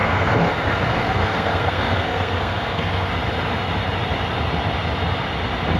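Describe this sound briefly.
Small handheld torch flame hissing steadily as it heats the cut end of a nylon rope to fuse the fibres.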